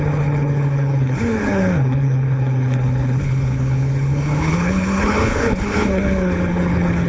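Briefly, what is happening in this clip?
TM 125 cc two-stroke kart engine heard onboard at racing speed, its note climbing under throttle and dropping away again and again through the lap.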